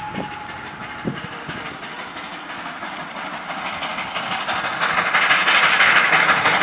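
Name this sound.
steam locomotive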